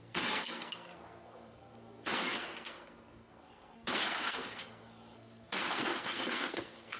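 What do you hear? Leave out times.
An old CRT television being smashed.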